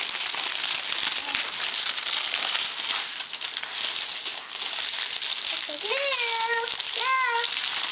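Gift-wrapping paper being torn and crinkled off a cardboard present box, a continuous crackling rustle that slackens briefly around the middle.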